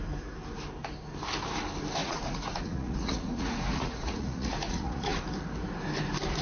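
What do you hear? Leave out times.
Cardboard and plastic doll packaging being handled as a doll is freed from its box insert: repeated short clicks, scrapes and rustles.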